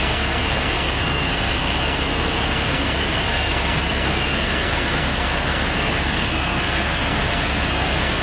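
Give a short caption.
Airbus AS350 Écureuil helicopter in cruise flight: the steady, loud drone of the main rotor and turbine, deep at the bottom, with a faint high whine held steady above it.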